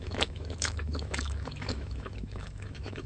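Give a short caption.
Close-up eating sounds of chicken liver and gizzard adobo with rice and cucumber salad, eaten by hand: wet chewing and lip smacks with irregular sharp, crunchy bites.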